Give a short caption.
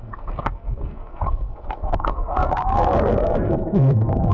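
Muffled underwater sound heard through an action camera's housing, with gurgling and many small bubble clicks.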